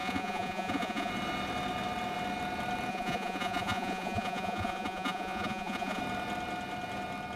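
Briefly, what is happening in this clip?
Sikorsky S-76 helicopter in flight heard from inside the cabin.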